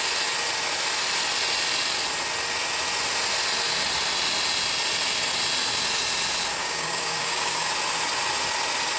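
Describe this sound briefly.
Upturned electric circular saw fitted with an abrasive disc, running steadily with a constant whine.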